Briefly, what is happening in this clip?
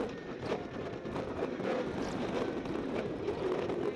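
Robin Hood wooden roller coaster train running along its wooden track at speed: a loud, continuous rumble and rattle from the wheels and cars, with scattered clacks.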